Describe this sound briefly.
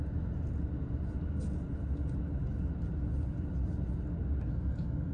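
Japanese commuter train running at speed, heard from inside a passenger car: a steady low rumble of wheels on the track and running gear.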